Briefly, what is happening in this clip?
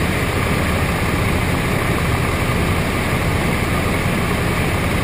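SD1 Minisport ultralight aircraft's engine and propeller running steadily at an even pitch, mixed with a constant rush of air noise.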